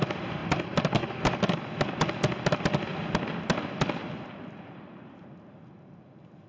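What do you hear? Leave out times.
Aerial firework shells bursting.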